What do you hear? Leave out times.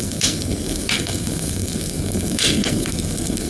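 Wood fire burning in a fireplace: a steady low rumble of flames with irregular sharp crackles and pops from the burning logs, about ten in all, several coming in quick pairs.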